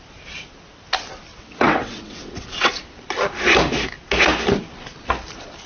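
Nail polish being worked across a steel nail-stamping plate: about six short rasping scrapes, with a few light knocks on the metal, loudest around the middle.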